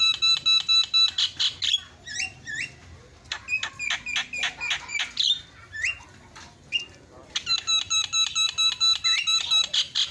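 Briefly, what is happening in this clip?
Javan myna (jalak kebo) singing.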